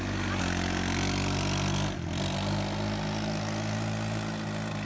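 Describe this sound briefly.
Off-road go-kart's small engine running as the kart drives along the street, its pitch rising and falling with the throttle several times.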